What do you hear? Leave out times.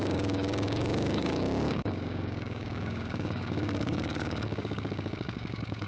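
Intake noise of a Suzuki DR 600's single-cylinder four-stroke engine, heard from inside its air box as air is sucked through to the engine while riding.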